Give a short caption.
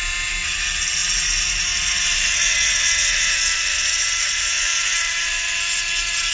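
Mac Allister MSRT 130 130-watt rotary tool running at raised speed through its flexible shaft, giving a steady high whine.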